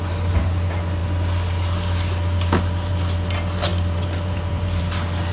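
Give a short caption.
A few scattered light clinks and clicks of a drinking glass against the metal fittings of a manual round screen-printing machine as the glass is handled in its holder, over a steady low hum.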